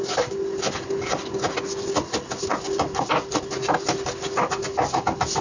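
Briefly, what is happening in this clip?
Kitchen knife chopping a peeled tomato on a plastic cutting board.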